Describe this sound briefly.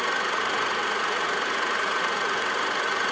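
8mm film projector running steadily, its motor and film mechanism giving an even mechanical noise with a constant high whine.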